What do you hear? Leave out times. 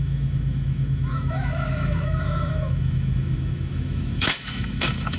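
A regulated AEA Challenger .357 bullpup PCP air rifle fires one slug.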